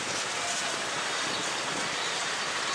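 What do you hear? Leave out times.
Steady road traffic noise.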